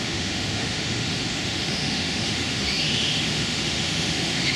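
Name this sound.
bird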